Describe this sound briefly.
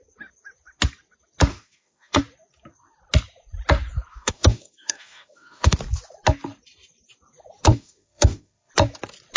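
Hatchet chopping a green branch on a log.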